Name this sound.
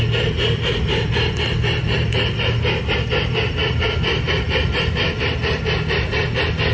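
model train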